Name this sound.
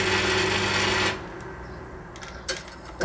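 wood lathe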